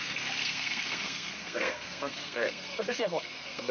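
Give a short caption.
Chillies frying in a steel wok.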